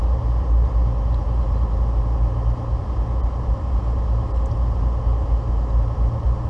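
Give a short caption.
Steady low rumble of a 2015 Volvo 670 semi truck driving on a highway, heard inside the cab.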